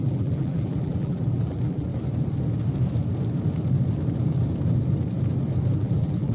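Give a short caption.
Steady noise inside a Mazda 3 moving through a rainstorm: road and rain noise over a low, even rumble.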